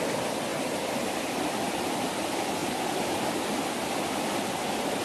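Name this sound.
stream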